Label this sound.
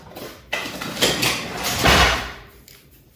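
drawer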